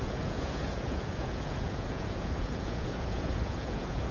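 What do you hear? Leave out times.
Waterfall: a steady, unbroken rush of falling and running water.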